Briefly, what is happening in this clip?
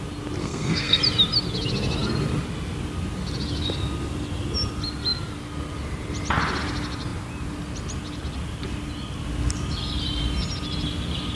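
Small birds chirping on and off over a steady low rumble of outdoor background noise.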